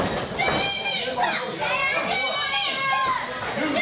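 Children in a small crowd yelling and shouting, many high-pitched voices overlapping without a break.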